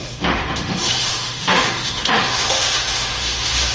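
A spoon stirring thick slime in a bowl, with three short sudden sounds as it works through the slime and hits the bowl, about half a second, one and three-quarter seconds, and two and a quarter seconds in.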